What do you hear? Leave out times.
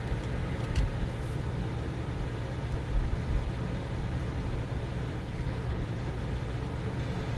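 Steady low background rumble throughout.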